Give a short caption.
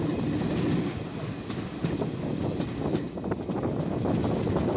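Passenger train running along the track: a steady rumble of coach wheels on rails with many short clicks over the rail joints.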